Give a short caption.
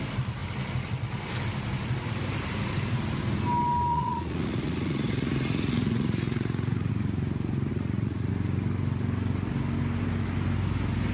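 Street traffic: a steady low engine hum from motor vehicles.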